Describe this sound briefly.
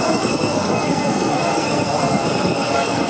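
Jet aircraft engine noise, a continuous steady rush with faint high whining tones and no change in level.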